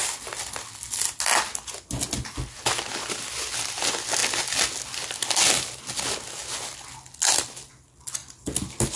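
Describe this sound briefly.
Plastic bubble wrap crinkling and crackling as it is pulled off drinking glasses, with several sharper rips and crackles.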